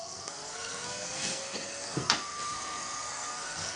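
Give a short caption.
Heating tool for fusing wax started up.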